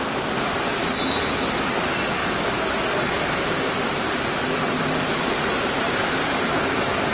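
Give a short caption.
City street traffic: a steady hum of passing buses and cars, with a couple of brief knocks.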